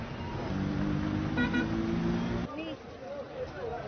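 A vehicle horn held steadily for about two seconds, then cut off, with people talking in the background.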